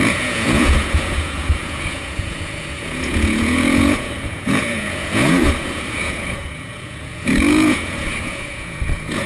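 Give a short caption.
Motocross dirt bike ridden hard, heard from on board: the engine revs up and falls away again and again with throttle and gear changes. Sharp knocks are scattered through it.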